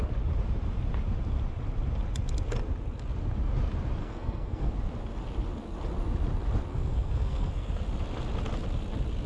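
Wind buffeting the microphone, with steady low rumble from a mountain e-bike rolling along a trail. A quick run of sharp clicks comes about two seconds in.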